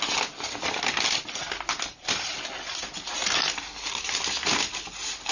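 Scissors snipping through thick brown kraft-paper parcel wrapping, the paper crinkling and crackling as it is cut, in an irregular run of sharp snips.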